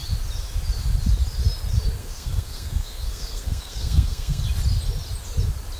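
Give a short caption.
Small birds singing, a continual run of short high chirps and trills, over wind rumbling on the microphone.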